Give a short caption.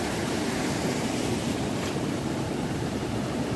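Steady rush of ocean surf with wind on the microphone.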